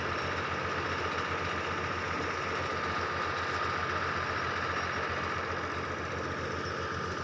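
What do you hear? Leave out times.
Engine-driven wheat thresher running steadily: a low engine rhythm under the whir of the threshing machine.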